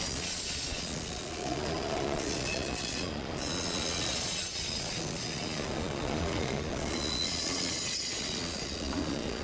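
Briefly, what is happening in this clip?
Freight train rolling past, its wheels squealing in high tones over a steady rumble and clatter of cars.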